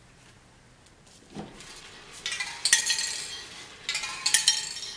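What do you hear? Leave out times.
Homemade motor-driven spray can mixer turning over slowly.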